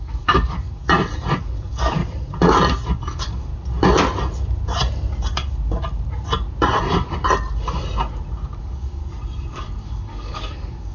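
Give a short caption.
Fingers poking and pressing glossy slime mixed with foam beads against a metal muffin tin: irregular wet squishes, clicks and crackles.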